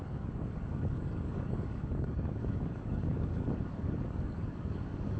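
Motorcycle riding along, heard as a steady low rumble of wind buffeting the microphone mixed with the bike's running and road noise.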